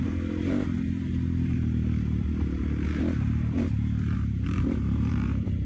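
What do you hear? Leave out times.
Motorcycle engine running as the bike is ridden along the street.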